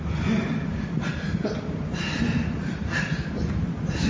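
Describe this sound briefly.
A man breathing hard through a set of sit-ups.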